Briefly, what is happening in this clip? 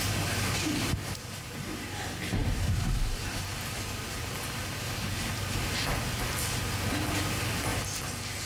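Steady rushing room noise with a low hum, broken by a couple of knocks and thumps as children come up to the front, with faint voices in the background.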